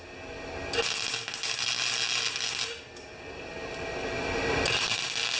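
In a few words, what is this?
welder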